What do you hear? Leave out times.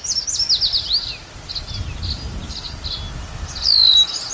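Tree swallows calling.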